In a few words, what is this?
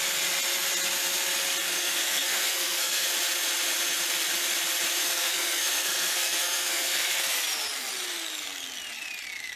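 angle grinder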